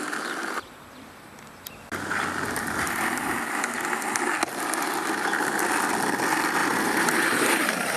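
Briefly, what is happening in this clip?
Skateboard wheels rolling over rough asphalt in two runs.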